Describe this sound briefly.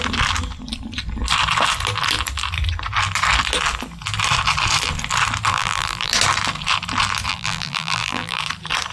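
Two kittens crunching dry kibble.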